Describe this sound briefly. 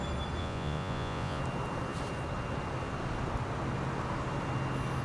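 Phoenix Metro light rail car giving a steady low hum with a faint high whine.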